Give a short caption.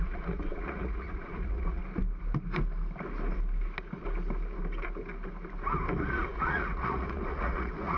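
A 12 ft Cherub skiff planing downwind: a steady rush of water along the hull and wind buffeting the deck-mounted camera, muffled and low-heavy, with frequent sharp knocks from the hull and rigging.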